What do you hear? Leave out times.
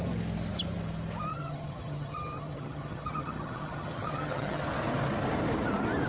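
Baby macaque squealing.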